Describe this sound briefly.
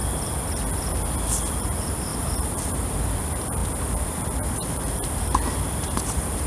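Steady high-pitched chirring of crickets or other insects.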